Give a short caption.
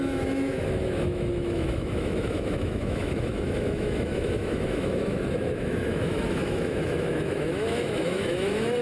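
Arctic Cat F5 Sno Pro racing snowmobile's 500cc two-stroke twin running hard at high revs.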